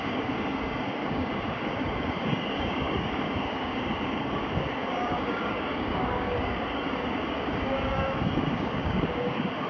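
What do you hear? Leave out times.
Distant jet airliner engines running with a steady drone.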